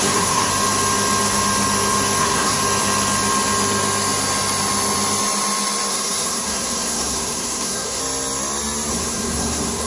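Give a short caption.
Pod coffee machine running as it dispenses coffee into a mug: a steady motor and pump hum.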